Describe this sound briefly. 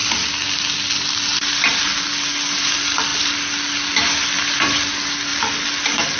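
Onion, tomato and cashew pieces sizzling in oil in a stainless steel kadai while a spatula stirs them.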